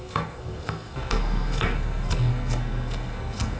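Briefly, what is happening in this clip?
Kitchen knife chopping a red onion on a wooden cutting board.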